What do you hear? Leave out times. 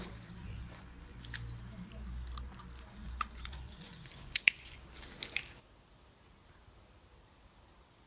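A dog chewing and crunching a treat.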